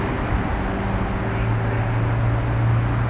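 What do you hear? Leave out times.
Steady low rumble of road traffic, with a low hum that shifts in pitch now and then.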